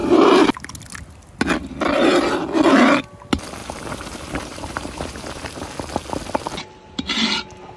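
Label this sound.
spoon scraping pot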